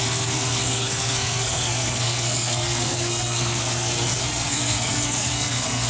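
Flour-coated chicken drumsticks deep-frying in hot oil: a steady sizzling hiss, with a steady low hum underneath.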